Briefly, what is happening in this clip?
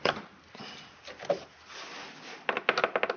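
Hoses and their clamps and plastic fittings being worked off an engine by hand: scattered clicks, knocks and rubbing.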